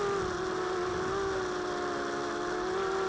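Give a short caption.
Four Tiger Motors MT1306-10 3100kv brushless motors spinning GemFam 5x3 two-blade props on a mini quadcopter, heard from the onboard camera as a high whine whose pitch wavers up and down with the throttle. The owner says the motor bearings are getting really bad.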